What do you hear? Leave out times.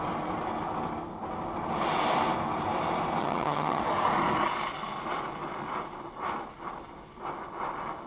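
Oxy-acetylene gas-welding torch flame hissing steadily while steel is gas-welded with a filler rod.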